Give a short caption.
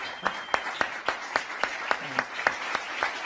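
Audience applauding.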